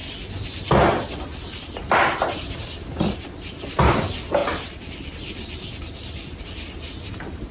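A cleaning toothbrush scrubbing a wet baking-soda and dish-soap paste into shirt fabric. There are four short, faint brushing strokes about a second apart in the first half.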